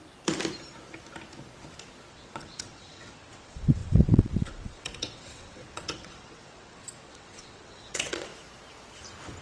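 Gloved hands handling small metal carburetor parts on a plywood bench: scattered light clicks and taps, with a dull low thump about three and a half seconds in.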